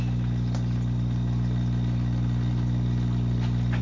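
A steady low hum at one unchanging pitch, with a few even overtones, running without change.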